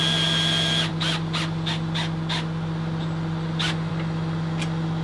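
A cordless drill whines for about a second, driving a screw, then a bird calls harshly about six times in quick succession, with two more single calls later. A steady low hum runs underneath.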